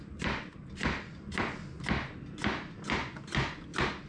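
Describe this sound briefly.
Kitchen knife slicing a peeled, seeded cucumber into half-moons on a plastic cutting board.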